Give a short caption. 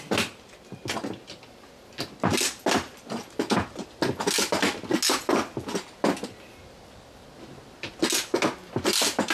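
Clicks and knocks from homemade adjustable-height stilts and their metal frames as the height is raised while standing on them. The clicks come in several clusters of a few strokes each, with short pauses between.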